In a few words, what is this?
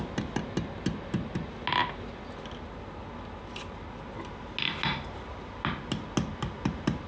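hammer on anvil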